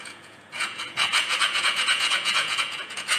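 Pepper mill grinding black peppercorns: a rapid ratcheting rasp that starts about half a second in and comes in two spells with a brief break between them.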